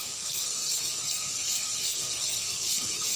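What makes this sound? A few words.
insects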